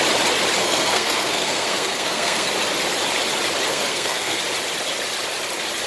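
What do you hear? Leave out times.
Heavy rain, with runoff pouring off a roof edge and splashing onto wet patio paving.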